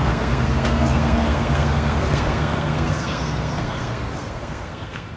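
Outdoor ambience: a low steady rumble with birds chirping now and then, fading out near the end.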